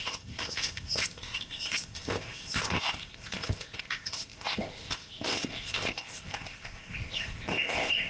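Hands mixing raw prawns with salt, chilli powder and turmeric, giving quick, irregular wet squelches and clicks.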